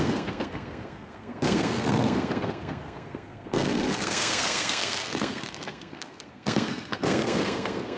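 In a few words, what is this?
fireworks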